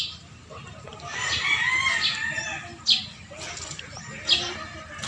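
A rooster crows once in a long, wavering call starting about a second in. Short sharp bird chirps repeat every second or so.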